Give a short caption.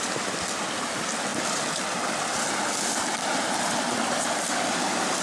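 Footsteps crunching through dry leaf litter and grass.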